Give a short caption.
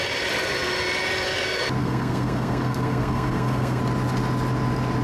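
Electric stand mixer running steadily, beating cake batter.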